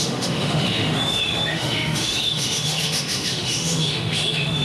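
A flock of budgerigars chattering with many quick chirps and squawks over a steady low hum.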